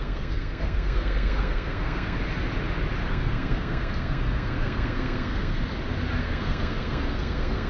Xinshan St., Xihu Township - In the square of the temple
In the square of the temple, Traffic sound, sound of the birds
Changhua County, Taiwan, 6 April 2017, 12:45